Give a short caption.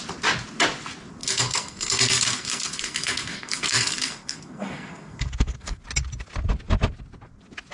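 Rapid, irregular metal clicking and clanking as a white pine log is levered and turned with a cant hook on a portable sawmill's bed.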